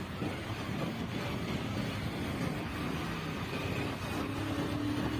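Bajaj Pulsar 220F's single-cylinder engine running under throttle while riding. About four and a half seconds in, the engine note climbs as the bike accelerates.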